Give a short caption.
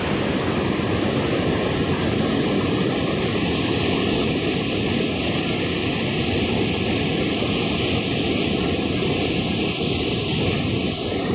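Canal water rushing through the open sluice gates of a brick regulator, a steady loud noise of churning white water.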